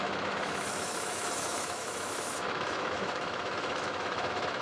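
Wood lathe running steadily, spinning an off-center workpiece on an offset chuck. About a second in, sandpaper hisses against the spinning wood for under two seconds.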